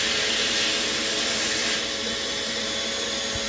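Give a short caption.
Blast cabinet running: compressed air hissing through the blast gun as glass bead media sprays rust off steel vise grips, over the steady hum of the cabinet's dust-extraction system.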